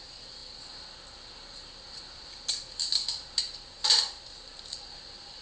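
Clear adhesive tape being pulled off the roll and torn: a quick run of short crackly rasps about halfway through, the last one the loudest.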